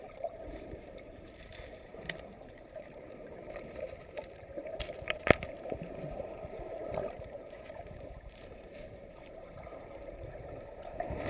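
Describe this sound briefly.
Rushing creek water heard underwater: a steady low churning and gurgling from rapids pouring into the pool. A few sharp clicks and knocks stand out.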